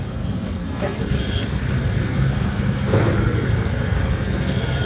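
Steady low mechanical rumble of a motor or engine running.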